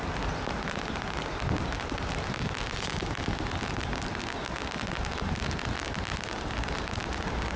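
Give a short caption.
Rain falling, with many irregular drop ticks hitting close to the microphone over a steady hiss.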